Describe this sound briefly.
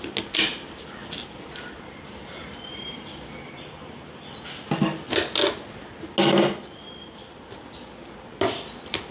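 Pliers and a metal rod clicking and knocking against a plastic plate while the rod's fitting is tightened: scattered clicks and knocks in a few short clusters.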